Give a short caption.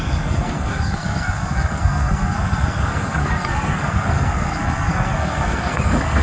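Outdoor park ambience.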